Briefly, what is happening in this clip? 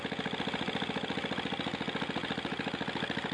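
Ryu 460 single-cylinder petrol engine, carburettor set to a semi-racing tune, revved by hand at the throttle, its speed rising and falling several times.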